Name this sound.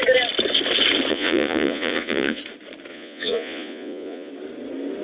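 radio audio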